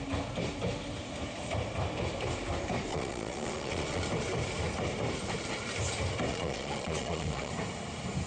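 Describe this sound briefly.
Kintetsu 6020-series electric train pulling away.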